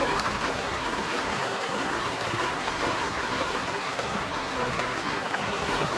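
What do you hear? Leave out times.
Shallow mountain river running steadily over rocks.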